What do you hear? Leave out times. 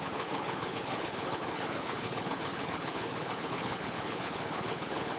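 Grain bin sweep auger running, a loud, steady, unchanging machine din with no let-up.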